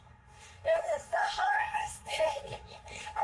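A child's voice making loud, high-pitched wordless cries in several short bursts, starting about half a second in.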